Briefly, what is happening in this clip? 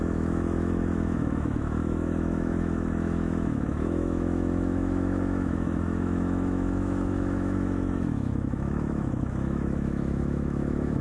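KTM 450 dirt bike's single-cylinder four-stroke engine running while being ridden, its revs rising and falling over and over.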